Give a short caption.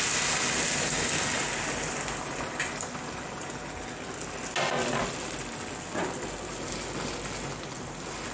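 Beaten egg poured into a hot buttered pan of frying potato and bacon, sizzling.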